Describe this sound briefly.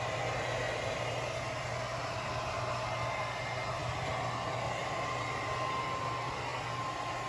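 Blow dryer running steadily on a dog's thick coat, a constant rush of air with a thin steady whine.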